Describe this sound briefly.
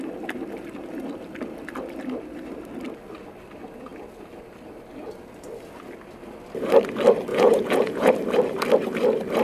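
A long wooden spoon stirs hot yogurt-and-greens dovga in a large cast-iron pot, sloshing the liquid and knocking against the pot. The soup is stirred constantly and kept from boiling.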